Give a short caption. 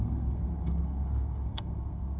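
Scattered sharp clicks of hand tools, wire cutters and strippers, trimming and stripping wire ends.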